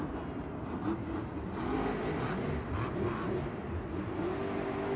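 Monster truck's supercharged V8 engine revving hard, its pitch rising and falling as the driver works the throttle over the jumps.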